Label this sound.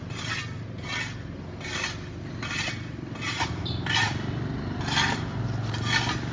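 scraping tool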